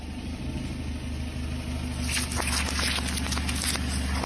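A car rolling slowly with a steady low engine-and-tyre rumble. From about two seconds in, a string of short sharp pops, the loudest about halfway through: mandarins bursting one after another under the tyre.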